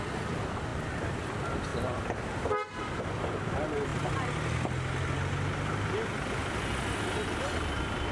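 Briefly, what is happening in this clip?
Busy city street traffic: vehicle engines running and car horns honking, under people talking.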